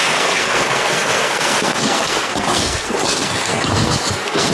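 Legs in chest waders splashing through shallow river water. A dense, continuous splashing rush for about the first two seconds gives way to separate sloshing surges, one per wading stride.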